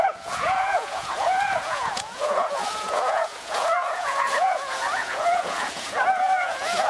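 Several human voices barking and yelping in imitation of dogs: short calls, each rising and falling in pitch, overlapping one another without a break.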